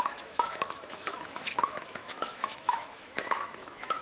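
Pickleball paddles hitting a hollow plastic ball in a fast rally at the net: repeated sharp pocks, about two a second.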